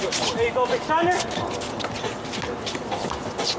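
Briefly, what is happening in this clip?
A basketball bouncing on an outdoor hard court, mixed with players' footsteps. The result is a run of irregular sharp thumps.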